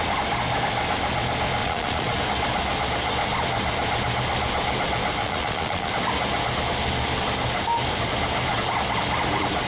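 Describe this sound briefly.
Stepper motors of a Hypercube CoreXY 3D printer buzzing in rapid short bursts as the print head makes quick back-and-forth moves over a small part, with a few brief sharp tones, over the steady hum of the printer's fans.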